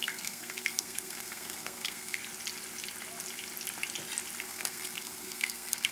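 Battered, cornstarch-dusted chicken pieces deep-frying in a saucepan of hot oil: a steady bubbling sizzle dotted with many small crackles. The vigorous bubbling is the sign that the oil is at the right frying temperature.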